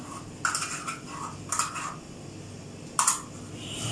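A spoon softly scraping and tapping about four times as yogurt is spooned into a bowl of flour.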